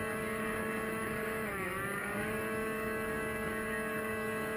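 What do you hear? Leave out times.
RC model plane's motors and propellers running at a steady high whine, with air rushing over the microphone.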